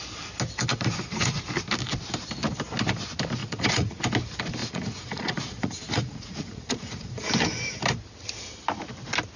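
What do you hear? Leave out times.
A screwdriver with a 9/32 socket attachment backing out the screws of a plastic lower dash panel: scattered sharp metallic clicks and knocks, with low rustling and bumping from handling the tool and panel.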